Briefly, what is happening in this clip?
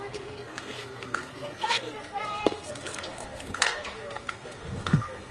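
Players and spectators talking and calling out across a softball field, with scattered short knocks and clicks.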